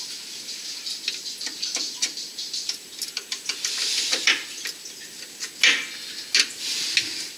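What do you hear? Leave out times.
Screwdriver and hands working on the sheet-metal housing of an oil furnace while the clips on the back are tightened: scattered metal clicks and taps.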